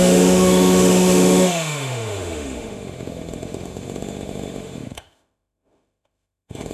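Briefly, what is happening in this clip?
Mitsubishi TL26 26cc two-stroke brush cutter engine held at high revs with a steady buzz.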